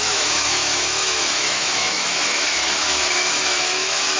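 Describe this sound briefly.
Corded electric drill spinning a hook-and-loop sanding disc against jujube wood: a steady motor whine over the rasp of abrasive on wood. The pitch wavers a little as the disc is pressed and eased.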